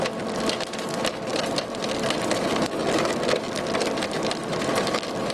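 Screw press crushing whole raw pistachios: a loud, continuous crackling of shells cracking inside the press as the crushed press cake is pushed out at the discharge cone. The operator takes the raised noise inside the press as a sign that the cone is applying good back pressure.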